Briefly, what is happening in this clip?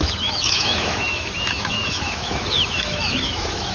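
Small birds chirping and whistling all through, many short rising and falling calls overlapping.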